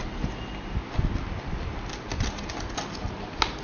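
Clear plastic blister tray and its plastic bag being handled: scattered small clicks and crackles, with a few sharper ones.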